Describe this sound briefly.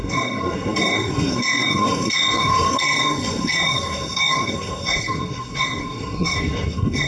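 New Jersey Transit passenger train passing close along the platform.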